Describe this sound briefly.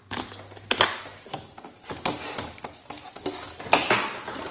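Hands prying and rubbing the plastic dash panels of a Kawasaki jet ski and working a wiring connector loose: scraping and rubbing with scattered clicks, in short cuts.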